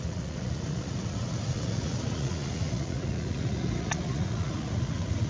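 Steady low rumbling background noise, with one short sharp click about four seconds in.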